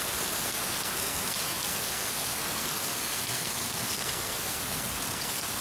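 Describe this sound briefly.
Heavy rain falling steadily, with scattered drops striking close by as sharp ticks.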